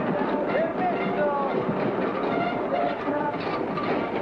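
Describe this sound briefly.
Busy railway station platform ambience: a steady murmur of many voices over train noise.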